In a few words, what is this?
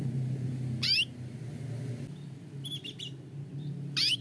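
canary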